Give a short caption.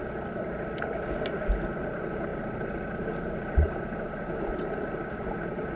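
Muffled underwater pool noise picked up by a camera lying on the pool floor: a steady rushing of water stirred by finned swimmers, with a faint steady high tone and a few light clicks.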